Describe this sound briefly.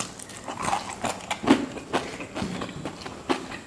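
Close-miked biting and chewing of crisp-fried hilsa fish, with irregular crunchy clicks and wet mouth sounds.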